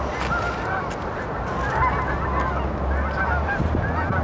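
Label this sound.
goose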